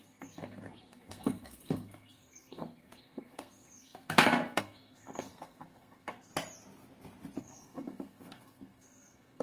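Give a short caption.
Hard plastic clicks and knocks as the cover of an extension box is handled, pressed down and fitted back on over a wooden table.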